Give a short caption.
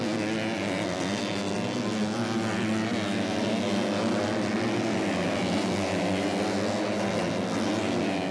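Several modified 110cc underbone motorcycle engines racing on a dirt track, revving up and down over each other as the bikes accelerate, shift and back off through corners and jumps.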